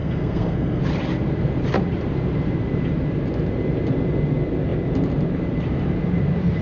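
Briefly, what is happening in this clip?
Steady low rumble with a thin high whine from the ventilation of an indoor shooting range. Scattered small clicks and knocks come from a bolt-action rifle and its cartridges being handled and loaded at the bench.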